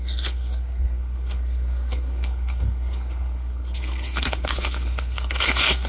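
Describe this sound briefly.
A small wrapped package being torn open and crinkled by hand, in bursts of tearing and rustling.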